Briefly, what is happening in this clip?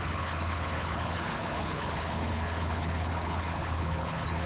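Bobcat skid steer engine running steadily under load, a constant hum, while it drives a quick-attach rotary brush cutter through grass and undergrowth.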